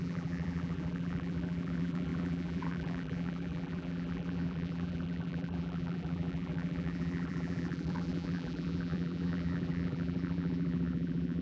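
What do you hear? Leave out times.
Harley-Davidson motorcycle's V-twin engine running steadily while riding in a group, heard from the bike itself, with road and wind noise underneath.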